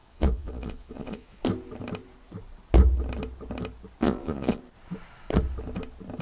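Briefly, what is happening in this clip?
Flamenco percussion.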